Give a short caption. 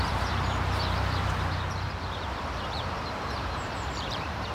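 Birds chirping and calling, many short high calls scattered throughout, over a steady low rumble.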